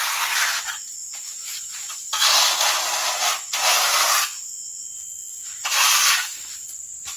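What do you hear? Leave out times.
A steel plastering trowel scraping and rubbing cement mortar onto the base of a masonry wall, in many short irregular strokes with occasional sharp clicks.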